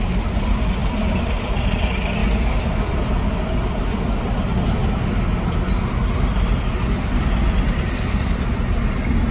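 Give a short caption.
Slow city traffic: car and truck engines running in a steady low rumble as vehicles creep forward.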